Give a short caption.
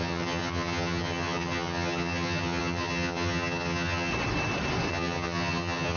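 Water bottling line machinery running: a steady, even mechanical noise of conveyors, cap elevator and filling machine, with a faint steady high whine.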